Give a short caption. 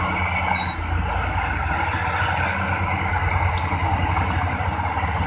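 Diesel engines of dump trucks and a bulldozer running at an earth dump, a steady low rumble.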